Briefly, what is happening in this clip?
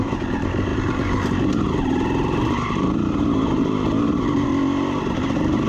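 Honda CR250R's two-stroke single-cylinder engine being ridden hard off-road, its pitch rising and falling again and again as the throttle is opened and shut.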